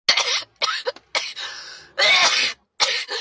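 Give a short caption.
A woman sneezing in rapid succession.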